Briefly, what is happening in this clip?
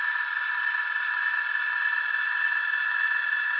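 Model locomotive sound decoder playing an EMD 645 diesel prime mover, running steadily at low throttle through the model's small onboard speaker. It sounds tinny.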